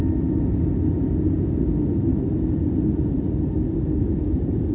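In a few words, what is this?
jet engine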